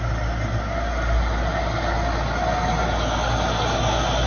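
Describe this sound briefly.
A motor vehicle running, with a deep rumble, steadily getting louder.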